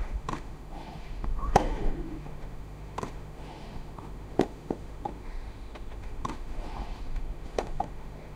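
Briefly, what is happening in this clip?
Tennis rally on a grass court.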